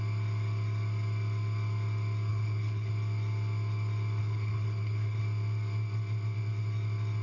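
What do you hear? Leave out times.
CNC milling machine running steadily with coolant spraying as it machines a logo into the top of a metal oil/air vapor separator part: a strong, even low hum with steady whining tones above it.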